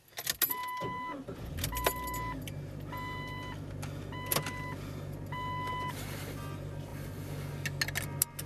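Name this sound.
car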